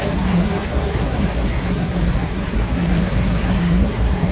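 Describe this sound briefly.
Wind blowing on a phone's microphone, a rumbling haze.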